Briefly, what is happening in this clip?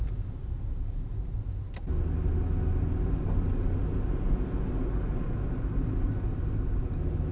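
Car driving, its engine and road noise a steady low rumble heard from inside the cabin through a dashcam.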